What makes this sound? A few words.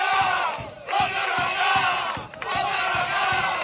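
crowd chant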